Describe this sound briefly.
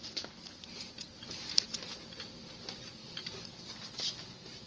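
Scattered light metallic clicks and taps from hand work on a centrifugal pump's seal housing, as parts and bolts are handled and fitted.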